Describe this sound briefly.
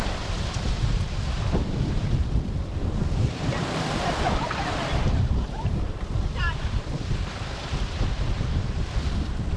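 Strong wind buffeting the microphone of a camera mounted on an open vehicle: a dense, deep rumble that swells and dips in gusts.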